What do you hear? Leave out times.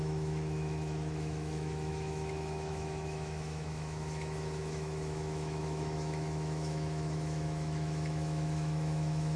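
V-fold hand towel folding machine running steadily.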